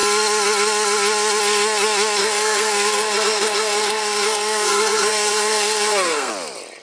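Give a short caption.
Toro rental stump grinder's small gasoline engine running steadily while its cutter wheel grinds down a stump.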